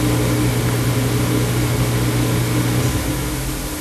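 Room tone with a steady low mechanical hum that fades away about three seconds in.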